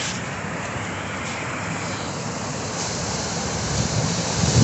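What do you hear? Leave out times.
Creek water rushing over rock ledges in small rapids and a low waterfall, a steady noisy rush that grows louder as the microphone moves closer to the white water.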